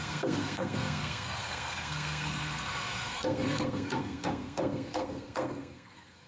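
Hammer blows: two single strikes, then a run of about seven evenly spaced strikes at roughly three a second, over a steady background hum that dies away near the end.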